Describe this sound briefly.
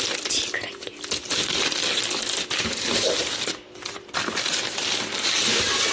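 Plastic courier mailer bag crinkling and rustling as hands pull and tear it open, in irregular bursts.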